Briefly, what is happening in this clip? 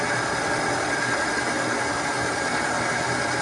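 Knee mill running, its cutter machining a cast intake manifold clamped in a fixture. A steady machine noise with a few held whining tones starts suddenly and does not change.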